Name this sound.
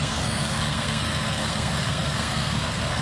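tractor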